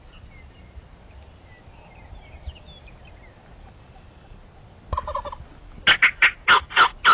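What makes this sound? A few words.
turkey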